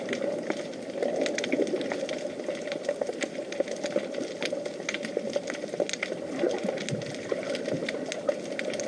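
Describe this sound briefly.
Underwater ambience picked up by an action camera in its waterproof housing: a steady muffled low rushing sprinkled with many small clicks and crackles.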